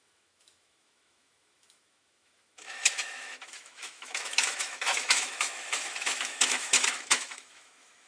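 Canon inkjet printer running: paper feed and print-head mechanism clattering and whirring loudly for about five seconds, starting about two and a half seconds in, then a quieter hum and a second short clattering burst near the end.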